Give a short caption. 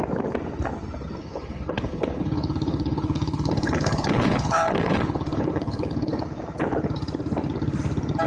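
Royal Enfield Bullet's single-cylinder engine running steadily as the motorcycle rides over a rough dirt track, with rattles from the bumps.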